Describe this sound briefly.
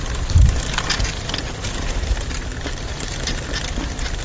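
Movement across a dry grass meadow: scattered light crackling over a low rumble.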